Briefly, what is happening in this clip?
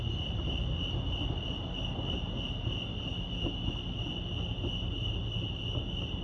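Crickets chirping in a steady, high-pitched trill that runs on without a break.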